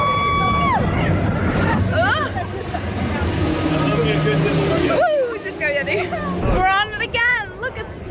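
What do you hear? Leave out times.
Riders screaming on the Expedition Everest roller coaster.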